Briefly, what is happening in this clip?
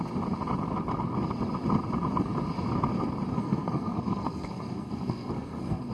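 Steady rush of wind and water from a boat under way at sea.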